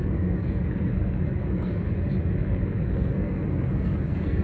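Steady low rumble inside a car's cabin.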